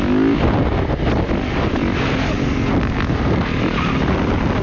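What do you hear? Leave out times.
Motorcycle engine running and revving.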